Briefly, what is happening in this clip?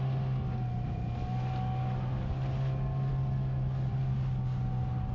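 A dinghy's outboard motor running steadily under way, with water rushing past the hull and wind buffeting the microphone.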